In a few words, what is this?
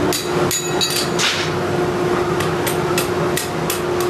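casting mould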